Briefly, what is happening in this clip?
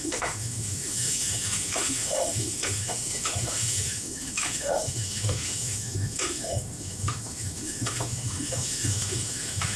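Cauliflower and carrots simmering in a little water in a covered frying pan to soften them.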